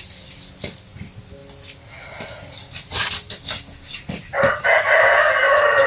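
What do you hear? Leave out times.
Hatchet blows chopping through rib meat and bone on a wooden chopping stump, a series of sharp knocks.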